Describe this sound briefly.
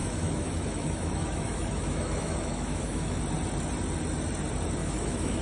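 Mazak Quick Turn Nexus 100-II MSY CNC lathe running.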